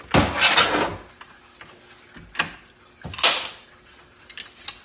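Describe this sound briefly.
4L60E transmission drums and clutch plates knocking and clattering as they are handled and set down on a metal workbench: a series of separate clunks.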